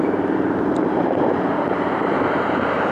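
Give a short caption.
Outdoor city street ambience with traffic going by, a steady noisy wash in several separate clips.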